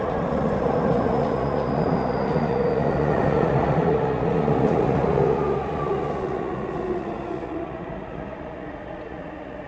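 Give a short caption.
Tokyu 3000 series train's Toshiba IGBT VVVF inverter and traction motors whining in several tones that climb in pitch as the train accelerates, with a few sharp clicks from the wheels.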